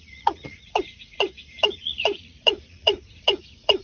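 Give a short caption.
Watercock calling.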